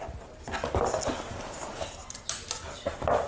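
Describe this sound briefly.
Cardboard shipping box handled by hand: its flaps rustle and scrape, with a few sharp knocks.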